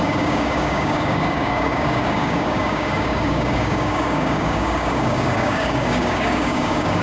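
Energy storm amusement ride running, a steady mechanical hum from its drive machinery with a thin, constant high whine as the gondola arms spin and swing.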